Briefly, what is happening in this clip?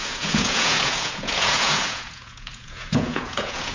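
Clear plastic wrap crinkling and rustling as it is pulled off a portable generator, with a few dull thumps.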